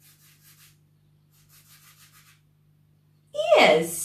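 A fingertip drawing in a thin layer of flour on paper: two short runs of quick, soft scratchy strokes. Near the end a woman's voice gives a loud, falling "hmm".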